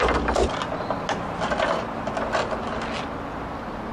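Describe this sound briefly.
Tent poles clattering and clicking as they are handled and fitted together on a wooden deck.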